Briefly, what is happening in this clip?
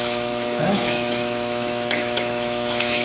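Steady electrical mains hum with evenly spaced overtones.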